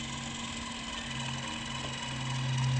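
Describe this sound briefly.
Radio-controlled model CAT 5110B excavator running: its motors and drive gearing whine steadily as it tracks forward and swings.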